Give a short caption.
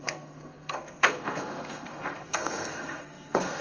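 Screws being tightened to mount a 200 mm case fan on a metal PC case panel: irregular small clicks and light knocks of the screwdriver, screws and panel being handled, over a steady low hum.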